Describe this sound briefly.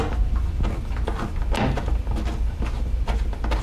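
Scattered clicks, taps and knocks of hand work on a car's radiator support: a carbon-fibre cooling plate being fitted into place and its bolts turned with a hand tool. A few sharper knocks stand out.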